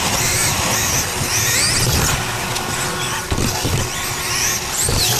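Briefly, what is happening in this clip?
Onboard sound of an Xray XB2 2WD electric off-road RC buggy with a 13.5-turn stock brushless motor: a high motor and gear whine that rises and falls with throttle as it laps. Several sharp knocks come from bumps and landings.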